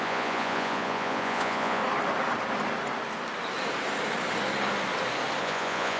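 Steady road traffic noise: cars running and passing on a busy city street.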